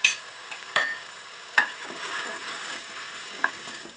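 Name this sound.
stirring pot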